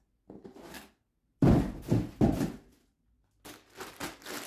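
Plastic wrapping and packing paper rustling and crinkling as a plastic-bagged package is lifted out of a cardboard shipping box. The loudest part is a sudden burst of rustles about one and a half seconds in, followed by softer steady crinkling.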